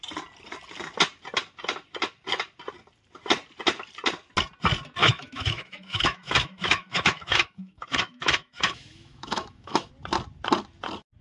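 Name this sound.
knocking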